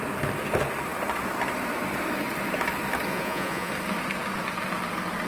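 OO gauge model train running along the layout track: a steady rumble of motor and wheels on rail, with scattered light clicks.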